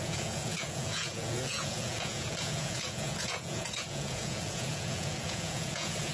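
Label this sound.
frying pan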